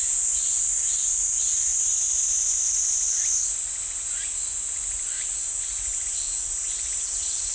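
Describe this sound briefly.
A chorus of cicadas droning without a break at a high pitch.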